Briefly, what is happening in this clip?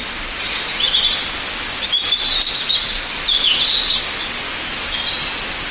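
Small birds chirping and twittering on and off, short high calls scattered throughout, over faint background hiss.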